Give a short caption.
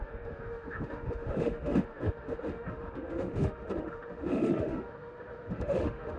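Wind buffeting the microphone of a moving e-bike's camera, with road noise from tyres on wet pavement. It comes in irregular gusts.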